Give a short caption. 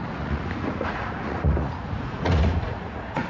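Knocks and thumps of hockey players moving over the boards and bench of an ice rink, with skates and sticks hitting wood and plastic.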